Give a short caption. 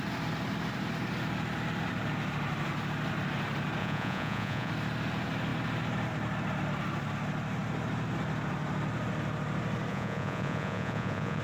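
Sonalika DI-50 RX tractor's diesel engine running at a steady speed, heard from the driver's seat.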